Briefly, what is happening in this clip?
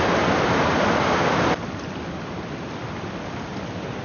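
Muddy floodwater rushing and heavy rain falling, a dense steady rush of water noise.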